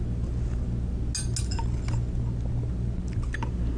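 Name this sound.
glass jar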